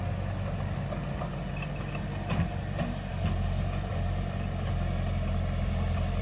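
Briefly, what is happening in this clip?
Heavy diesel engine of earthmoving machinery running steadily at a low, even pitch.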